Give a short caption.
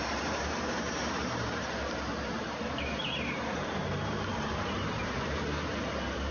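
Steady road traffic noise.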